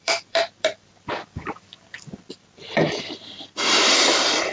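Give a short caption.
Close, wet mouth clicks from chewing a mouthful of dry ground cinnamon.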